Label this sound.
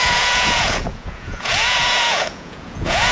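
chainsaw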